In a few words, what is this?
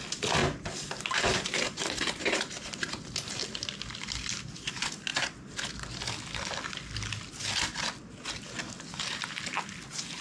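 slime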